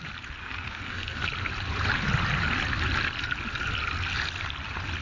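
Rushing, churning water of a breaking wave. It builds for about two seconds, holds, then fades away near the end.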